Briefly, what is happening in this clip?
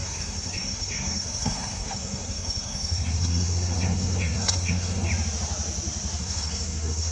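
Outdoor ambience: a steady high insect drone over a low engine-like hum.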